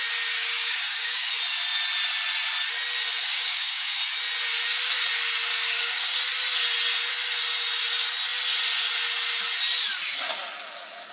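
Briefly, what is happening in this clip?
Electric angle grinder grinding steel bracket plates, a steady high whine with the rasp of the disc on metal.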